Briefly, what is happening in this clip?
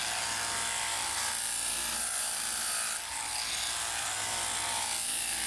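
Sheep-shearing handpiece, driven by a jointed shaft from an overhead shearing machine, running steadily as its comb and cutter take the fleece off a sheep.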